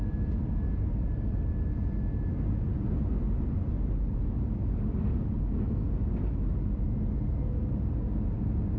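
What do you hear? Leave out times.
Airbus A319 cabin noise during descent: the steady, even rush of the engines and airflow, heaviest in the deep end.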